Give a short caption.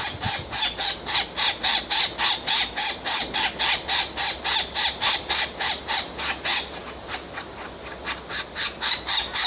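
European green woodpecker nestlings begging for food at the nest hole.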